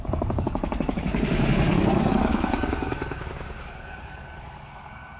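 Helicopter rotor chopping in rapid pulses. It grows louder to a peak about one and a half seconds in, then fades away as the helicopter flies off.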